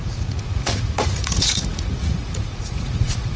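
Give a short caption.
Turley Model 23 Snake Eater knife chopping and splitting firewood.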